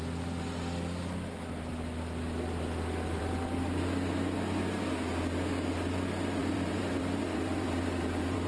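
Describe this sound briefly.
Old Jeep's engine running steadily at low revs, with small changes in pitch, as the Jeep is hauled slowly up a muddy slope on a tow line.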